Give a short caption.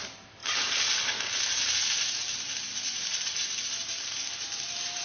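Stick welding arc on aluminum plate: two brief crackles as the electrode is struck.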